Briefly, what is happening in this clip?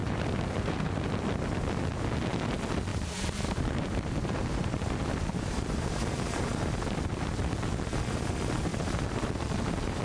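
FPV hexacopter's motors and propellers droning steadily in flight, heard through the onboard camera with heavy wind noise on the microphone. The motor pitch shifts slightly as the craft manoeuvres.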